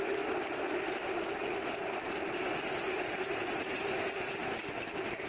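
Loud, steady din of a packed football stadium crowd, many thousands of voices blending into one continuous roar.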